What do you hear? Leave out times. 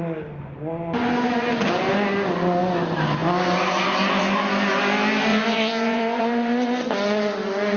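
Peugeot 208 rally car's engine at high revs, its pitch climbing and dropping again and again as the car accelerates, shifts and brakes through corners, with tyres squealing at times. The sound jumps abruptly several times where separate passes are cut together.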